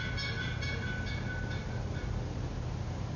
Sound effects > Other mechanisms, engines, machines
Metal spring screech
A spring on a heavy-duty storage trolley dying away. Recorded on an iPhone 12 Pro.